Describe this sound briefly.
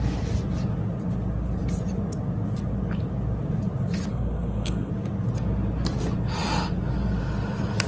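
Paper rustling and light taps as stickers and a paper cut-out are peeled and pressed onto a spiral notebook page, over a steady low background hum.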